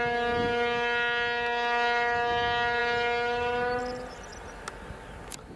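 M62M diesel locomotive's horn sounding one long, steady note that cuts off about four seconds in, leaving the fainter low noise of the approaching train.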